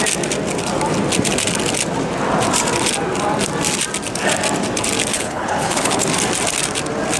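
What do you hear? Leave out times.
Quick, irregular plastic clicking and clacking of an Angstrom MGC 4x4 speedcube being turned fast by hand during a timed solve, over the chatter of a large hall.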